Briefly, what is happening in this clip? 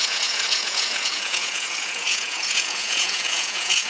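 Small model-locomotive chassis running under its electric motor, brass spur gears and LGB wheels spinning, with a loud buzzing rattle.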